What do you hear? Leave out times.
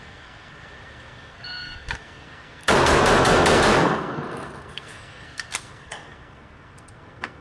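A shot timer's start beep.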